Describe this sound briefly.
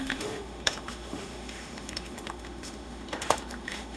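Cooking pot, lid and utensils clinking and knocking on the stove.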